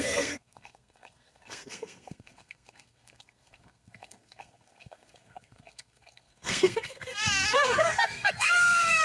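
Small dog howling and whining in drawn-out, wavering calls whose pitch rises and falls, beginning about two-thirds of the way in, after several seconds of faint clicking.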